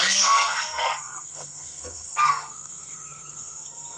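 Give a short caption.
Loud harsh honking bird calls.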